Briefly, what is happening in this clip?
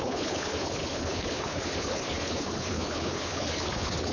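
Swift current of the Fraser River rushing and gurgling past the boat, a steady water noise with a low rumble underneath.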